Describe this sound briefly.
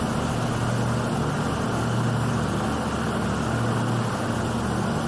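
Airboat's engine and large air propeller running steadily at speed: a loud, even drone with a constant low hum.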